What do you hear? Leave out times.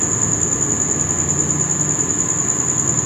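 Crickets trilling steadily in one continuous high-pitched note.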